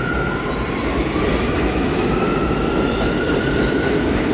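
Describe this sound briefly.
New York City subway train running through the station.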